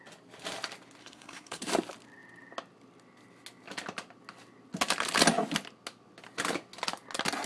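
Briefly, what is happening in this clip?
Plastic food packaging crinkling and rustling as bags and containers are handled and shifted on pantry shelves, in repeated irregular bursts with short pauses between.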